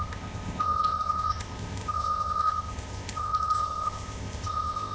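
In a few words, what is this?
excavator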